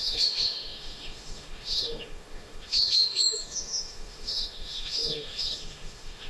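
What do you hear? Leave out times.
Birds singing and chirping in a dense, continuous chorus of overlapping calls and quick trills.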